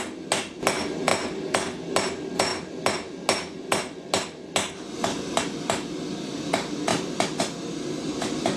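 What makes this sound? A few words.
hammer on anvil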